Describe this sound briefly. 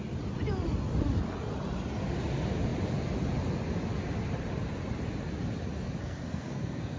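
Ocean surf breaking and washing up the beach in a continuous heavy rumble, with wind buffeting the microphone.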